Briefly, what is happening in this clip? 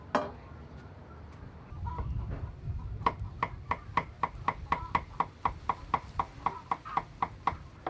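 Cleaver chopping fast on a thick wooden chopping board, mincing shallot and lemongrass.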